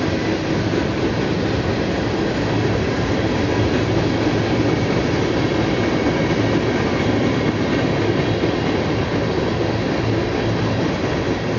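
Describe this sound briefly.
Freight train of covered hopper cars rolling past close by: steady rumble and clickety-clack of steel wheels on the rail.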